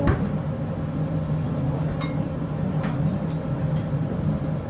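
Commercial kitchen background: a steady low hum with one sharp knock just after the start and a few lighter clicks of dishes and utensils.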